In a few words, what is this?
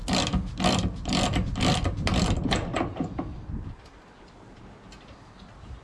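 ratchet wrench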